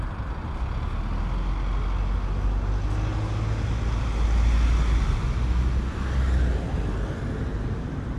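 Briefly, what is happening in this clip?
Road traffic noise on a city street.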